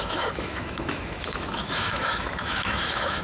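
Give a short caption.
Close-up eating sounds: glass noodles and stewed food being slurped and chewed from a bowl held to the mouth, a string of short irregular smacks and clicks.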